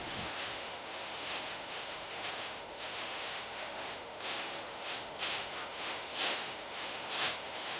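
Clydesdale horses' hooves stepping and shuffling through deep straw bedding: repeated crunching rustles, about one or two a second, louder in the second half as a horse walks closer.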